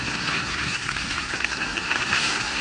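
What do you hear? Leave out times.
Wind and snow noise on the microphone of a camera carried by a skier.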